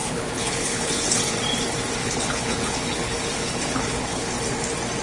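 Descaling solution sloshing and splashing in a small glass coffee carafe.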